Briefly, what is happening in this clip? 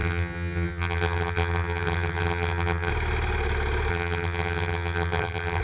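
A 2011 Yamaha YFZ 450R SE quad's single-cylinder four-stroke engine running under throttle, heard up close. Its pitch steps up and down with throttle and gear changes.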